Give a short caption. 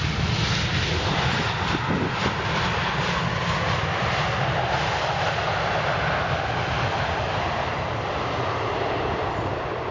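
Airbus A320-214's CFM56-5B jet engines during landing and rollout.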